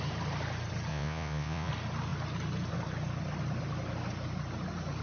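Mercury outboard motor on a small skiff running steadily at cruising speed, a low even hum with a faint hiss of water and air over it.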